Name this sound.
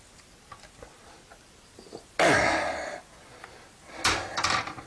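stove door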